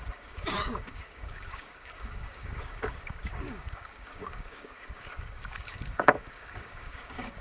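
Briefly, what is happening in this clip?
A wooden paddle working a small wooden boat along a river: uneven dips and splashes over a low rumble, with several sharp knocks spread through the stretch.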